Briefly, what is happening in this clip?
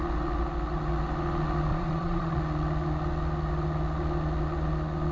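Cessna 172's piston engine and propeller running steadily while the plane moves on the ground.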